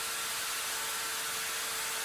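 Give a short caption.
Plunge router with a 1/4-inch core box bit running at full speed while routing a groove in a wood block.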